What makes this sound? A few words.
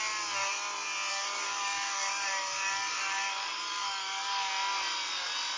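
circular saw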